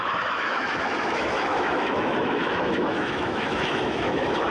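Jet noise from a BAE Hawk T1's Adour turbofan as the aircraft flies past: a steady, loud rushing roar that deepens near the end.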